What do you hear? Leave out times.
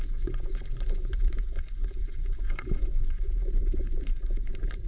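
Shallow seawater sloshing and splashing as blue swimming crabs are caught by hand while wading.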